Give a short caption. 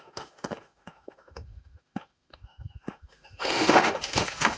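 An Axial SCX10 Pro RC rock crawler clambering over loose rock, its tyres scrabbling and small stones clicking and knocking.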